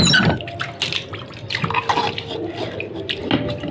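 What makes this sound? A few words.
pouring water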